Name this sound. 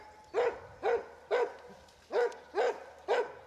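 dog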